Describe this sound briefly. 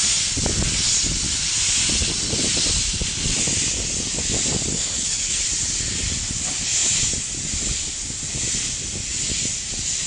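Narrow-gauge 2-10-2T steam tank locomotive blowing steam from its open cylinder drain cocks.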